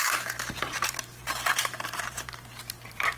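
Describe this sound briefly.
Small cardboard box being handled and opened, with a clear PET plastic tray slid out.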